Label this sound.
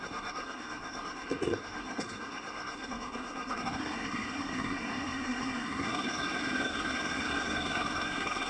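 stand mixer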